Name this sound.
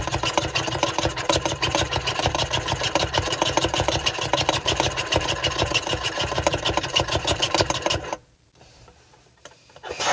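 air pump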